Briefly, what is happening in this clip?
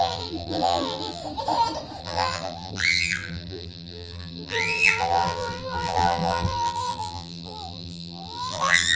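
A baby laughing hard in repeated belly laughs broken by several high, rising squeals.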